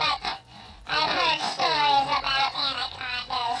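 A comic elf character's voice babbling unintelligible nonsense in reply to a question, with a short pause about a second in.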